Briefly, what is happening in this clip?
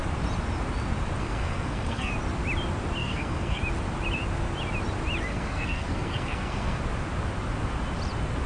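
Steady rushing of a river in the background.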